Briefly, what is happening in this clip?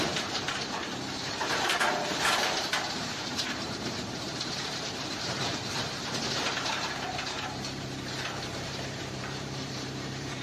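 Tub-type tree root shredder running under load, with a steady low machine hum under continuous crushing and splintering of wood and irregular cracks.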